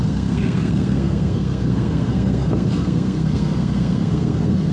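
Motor scooter riding along: a steady, loud low rumble of engine and road noise.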